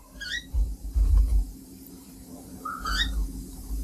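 Two short, high, bird-like chirps about two and a half seconds apart, over a low rumble and a few faint computer-keyboard keystrokes.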